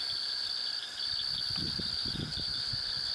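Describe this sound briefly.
Crickets trilling steadily in a high pitch.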